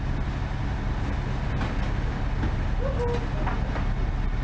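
A fishing vessel's engine running with a steady low drone, with a few light knocks from gear on deck.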